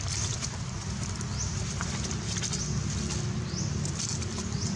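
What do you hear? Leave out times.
Outdoor ambience: a steady low rumble with several short, rising high chirps from birds and a few faint clicks.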